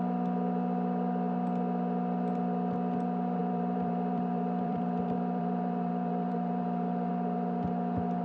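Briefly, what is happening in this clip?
500 GB USB hard disk drive running with a loud, steady hum made of several fixed tones, with faint scattered clicks.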